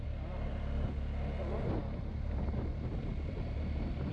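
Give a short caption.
Large adventure-touring motorcycle under way, its engine running steadily beneath wind rushing over the microphone.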